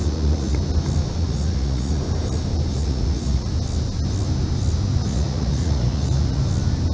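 Outdoor ambience ahead of a thunderstorm: a steady low rumble with no distinct thunderclaps, and a high chirp pulsing evenly about twice a second above it.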